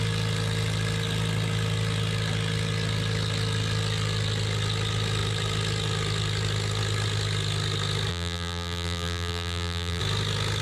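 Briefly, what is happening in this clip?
Tractor engine idling at a steady speed, with a low, even hum that does not rise or fall.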